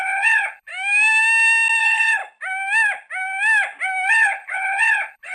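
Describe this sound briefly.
Peacock calling.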